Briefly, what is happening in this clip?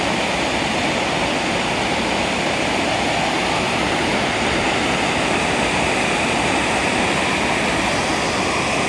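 Waterfall rushing steadily, several streams of water pouring down a rock cliff into a river below.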